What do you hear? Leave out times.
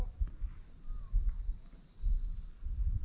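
Steady, high-pitched insect chorus filling the air, over an uneven low rumble.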